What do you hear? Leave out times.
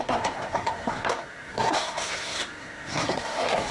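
Clear plastic wrapper crinkling and crackling in irregular bursts as it is pulled open by hand and worked off a bar of soap.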